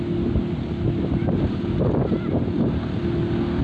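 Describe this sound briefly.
Engine of a small motorised outrigger fishing boat running steadily as it heads in toward the beach, under heavy wind buffeting the microphone.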